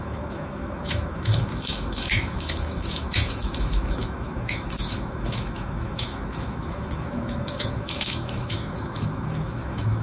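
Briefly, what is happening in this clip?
A small blade cutting and shaving into a dry, crumbly soap block, making many quick, crisp, irregular crackling clicks as pieces break off.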